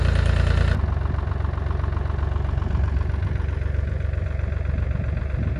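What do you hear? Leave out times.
Diesel engine of a 1980s Ferrari 86RS vineyard tractor running steadily as the tractor is driven.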